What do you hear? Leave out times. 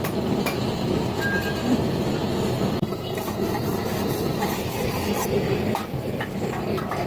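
Pressurised liquid-fuel blowtorch burning with a steady noise as it heats a soldering iron for soldering a radiator tank, with a few faint clicks and taps.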